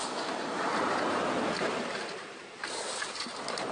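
A few sharp clicks and crinkles from a crushed aluminium drink can handled in the hand, over a steady rushing background.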